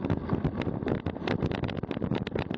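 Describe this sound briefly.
DF velomobile rolling at about 45 km/h on asphalt: steady tyre and road noise carried through the body shell, dense with small rattles and clicks.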